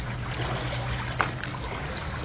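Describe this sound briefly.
Wading through a shallow stream: water sloshing and splashing around rubber boots at each step, over the steady flow of the stream.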